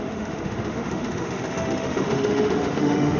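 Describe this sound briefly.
British Rail Class 455 electric multiple unit pulling slowly along the platform, its traction motors whining over a rumble of wheels. The sound grows steadily louder.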